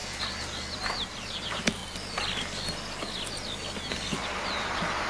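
A small songbird singing quick, high chirps and trills for the first four seconds or so. A few sharp crunches of footsteps on gravel come through it, the loudest about two seconds in.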